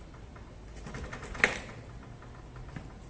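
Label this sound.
knocking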